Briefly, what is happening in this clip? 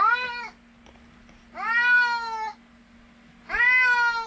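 Bengal cat meowing insistently for food: seven rising-and-falling meows, the last four longer and louder.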